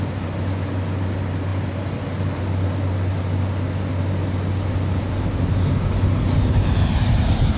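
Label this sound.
airplane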